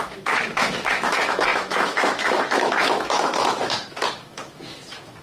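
Audience applauding with many separate hand claps, thinning out and stopping about four and a half seconds in.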